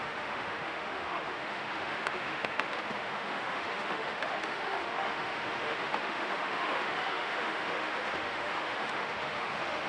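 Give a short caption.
Steady hiss of rain.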